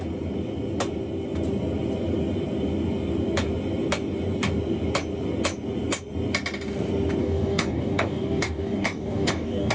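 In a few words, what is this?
hammer on anvil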